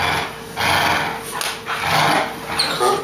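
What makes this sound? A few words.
puppy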